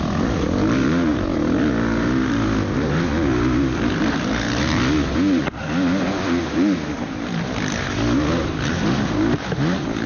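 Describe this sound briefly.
KTM dirt bike engine revving up and down hard at race pace, heard from a helmet-mounted camera.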